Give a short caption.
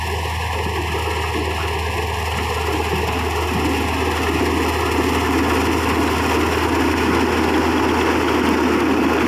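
Laverda M132 combine harvester working in a cereal crop: a steady rush of engine and threshing machinery.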